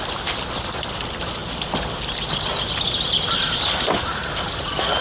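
Outdoor background ambience: a steady hiss with faint bird chirps and two sharp knocks, the second, louder one near the end.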